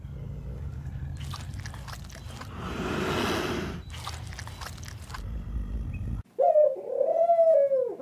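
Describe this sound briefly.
Pigeons cooing.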